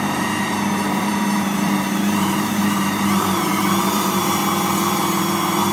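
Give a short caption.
Ankarsrum 6230 stand mixer running steadily while kneading a heavy bread dough, a continuous motor hum that shifts slightly in pitch a couple of times as the load changes.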